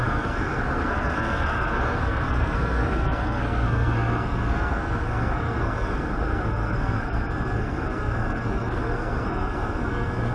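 Steady low mechanical hum and rumble, as of a machine running, with no clear knocks or clicks.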